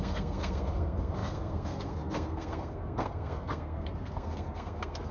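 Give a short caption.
A low, steady engine hum that fades slightly, with scattered small clicks and rustles.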